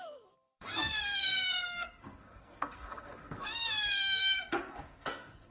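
Kitten meowing three times, each meow a long, high call of about a second that rises at the start and falls a little at the end, the last beginning near the end.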